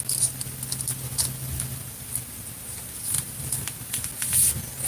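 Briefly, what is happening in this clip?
Small scattered plastic clicks and rubbing from a Marvel Legends Skaar action figure being handled and posed, its head pushed back onto its large neck ball peg.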